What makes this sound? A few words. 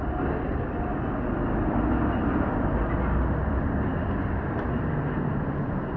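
street traffic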